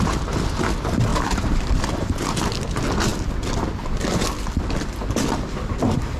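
Footsteps crunching on loose gravel as several people walk, an uneven run of steps about one to two a second.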